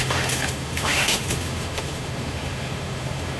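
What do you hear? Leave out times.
Survival-kit wire saw rasping through a fallen tree limb in short, uneven strokes as its teeth bite into the wood.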